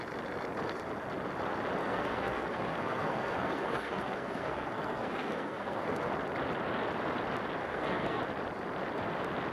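Mountain bike tyres rolling over a loose gravel and dirt track: a steady rushing crunch with small stone ticks, mixed with wind on the helmet-mounted microphone. The noise drops away sharply near the end.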